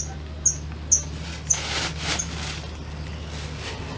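A bird giving short, high chirps, about two a second, through the first couple of seconds. Crickets rustle in a plastic basin as a hand sorts through them, around the middle and near the end.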